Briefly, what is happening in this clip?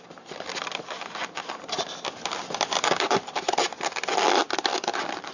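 Hands fitting a foam hatch lid onto a model seaplane's foam fuselage.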